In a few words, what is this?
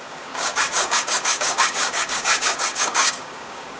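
file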